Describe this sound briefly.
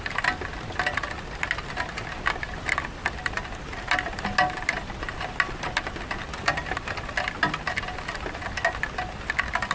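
Light rain on a clay tile roof: a steady patter with irregular, sharper drops and drips tapping at random throughout.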